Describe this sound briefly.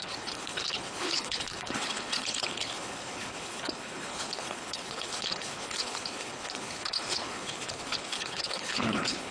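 Hard plastic parts of a Transformers Generations Scoop action figure clicking and scraping as its joints and panels are moved by hand during transformation: irregular small clicks and rustles.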